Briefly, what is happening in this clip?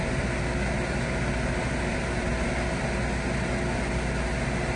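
Car wash blower machinery running.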